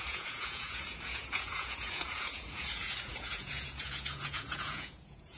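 Hands scrubbing shampoo lather through hair close to the microphone: a steady scratchy rubbing that stops briefly near the end.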